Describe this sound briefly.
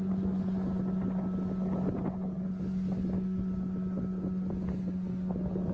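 Small open fishing boat's engine running with a steady drone under way in rough, choppy sea, wind buffeting the microphone and water splashing against the hull.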